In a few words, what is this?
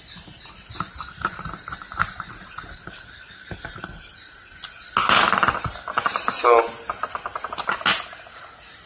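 cricket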